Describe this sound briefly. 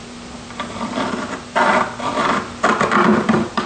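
Pencil scratching and rubbing on the wooden side of a mandocello body in about six short strokes while a line is drawn along a metal square.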